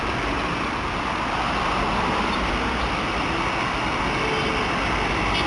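Steady city road traffic noise: an even rush of passing vehicles with no distinct horns or events.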